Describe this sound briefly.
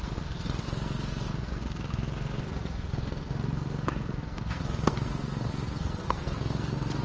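Tennis ball struck by rackets during a rally.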